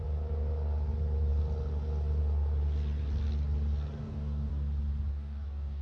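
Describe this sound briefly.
A motor vehicle's engine running as a low steady rumble.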